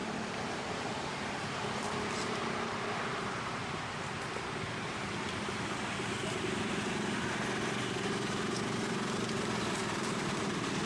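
A motor vehicle's engine running steadily over a noisy background, growing louder in the second half.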